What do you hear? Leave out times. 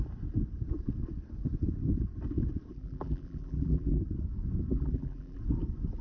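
Wind buffeting the microphone as a steady low rumble.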